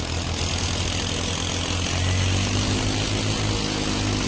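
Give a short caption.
Tractor diesel engines running hard under load as two hitched tractors pull against each other in a tug-of-war.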